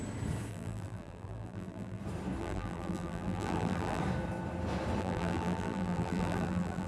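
Old electric tram running along its rails, heard from inside the saloon: a steady hum and rumble of wheels on track. It grows louder about three and a half seconds in as a thin whine joins.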